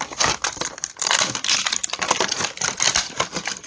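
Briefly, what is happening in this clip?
Blister packaging of a die-cast toy car being torn open by hand: the cardboard backing card ripping and the clear plastic blister crinkling and cracking in irregular bursts, with brief pauses.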